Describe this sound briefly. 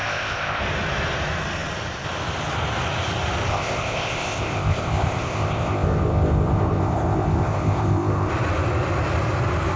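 Airliner jet engines running loud and steady: a deep rumble under a rushing noise with a faint whine.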